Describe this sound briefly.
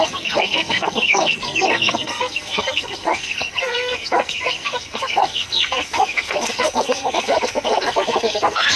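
A flock of chickens clucking continuously in many short calls, with chicks peeping high and steadily throughout, while they scratch and peck for termites in loose soil.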